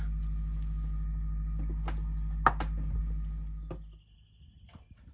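Steady low drone of the yacht's engine running, with a few sharp knocks and clicks over it; the drone fades out about four seconds in.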